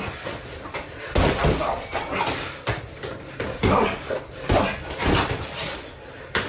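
Boxing-glove punches landing on gloves and guard during sparring: several sharp smacks at an uneven pace, the loudest about a second in and about three and a half seconds in.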